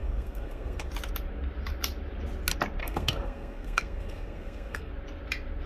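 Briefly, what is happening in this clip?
Scattered plastic clicks and knocks from handling and working on a Dell Latitude E7450 laptop opened up with its keyboard removed, with a few louder knocks, over a steady low hum.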